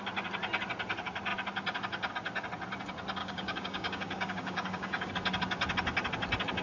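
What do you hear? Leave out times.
Replica Mary Ann steam locomotive approaching from a distance.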